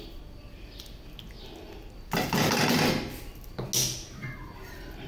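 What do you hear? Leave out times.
Wooden spoon scraping and knocking against a stainless steel pot and a ceramic plate as stew is dished out.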